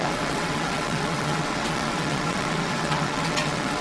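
Steady room tone: a ventilation system hums evenly, with a couple of faint clicks partway through.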